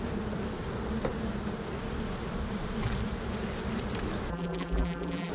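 Honeybees humming over an open hive, a steady even buzz, with a few faint ticks partway through.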